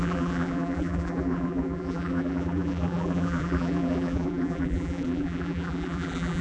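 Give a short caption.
Motocross bike engine heard on board from the rider's helmet, revving up and down over and over as the rider accelerates, shifts and backs off for corners.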